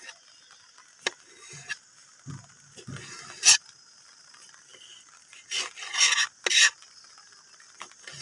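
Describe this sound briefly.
Small knife slicing a tomato on a wooden chopping board: irregular sharp taps of the blade hitting the board, mixed with short rubbing, scraping cuts.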